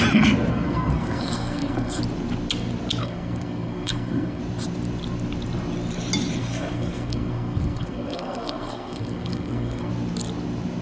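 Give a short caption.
A person eating instant ramen with potato slices from a ceramic bowl: metal chopsticks click against the bowl.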